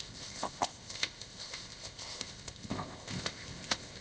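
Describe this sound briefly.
Domestic hens foraging: a few short clucks, mixed with scattered sharp clicks and knocks.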